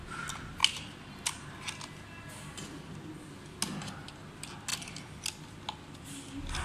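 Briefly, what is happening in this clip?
Irregular small plastic clicks and taps as wire connectors are pushed onto a circuit board and the board and a screwdriver are handled inside a plastic housing, with soft rustling between the clicks.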